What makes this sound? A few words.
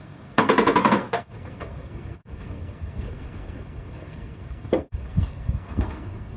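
hammer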